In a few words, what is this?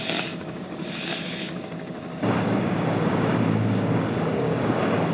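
wind and water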